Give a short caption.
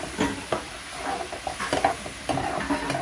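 A spatula stirring and scraping diced potatoes in a spice paste in a non-stick frying pan, with irregular scrapes and taps over a steady sizzle as the spices are fried down with a little water.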